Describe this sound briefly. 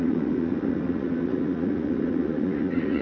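Forge running with a steady rushing noise while the workpiece heats.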